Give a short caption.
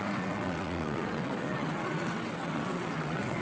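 A field of hobby stock race cars running hard around an oval track, engines at high revs.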